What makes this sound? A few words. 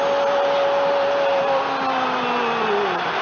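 commentator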